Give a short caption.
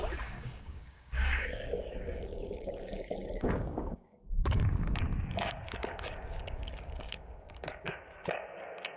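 Sound-design effects of a phone case being crushed and hitting concrete: two sudden heavy hits early, each fading off with a low rumble.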